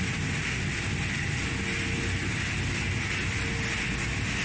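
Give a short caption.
Fried-snack processing line running: steady machine noise from its motors and blower, with a faint steady tone underneath.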